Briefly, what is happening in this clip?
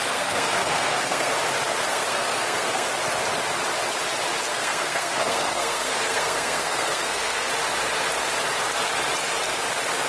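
Thunderstorm with heavy rain and gusting wind.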